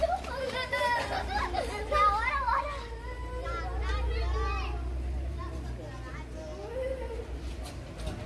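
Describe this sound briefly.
Street voices: children calling out and people talking among the crowd.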